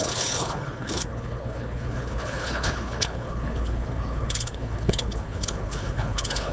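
A heavy vehicle engine running steadily, with several sharp metallic clinks of tie-down chains and a chain binder as equipment is chained down onto a trailer.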